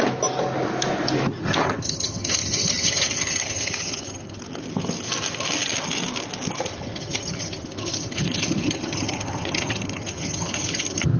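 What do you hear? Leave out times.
Newspaper crinkling and a stainless tray and tools being set down, with a few sharp metal clicks.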